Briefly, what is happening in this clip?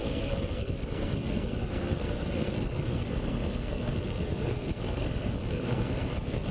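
Honda Elite 80 scooter's single-cylinder four-stroke engine running under way, its pitch drifting up and down with speed, under heavy wind rush on a camera mounted on the front of the scooter.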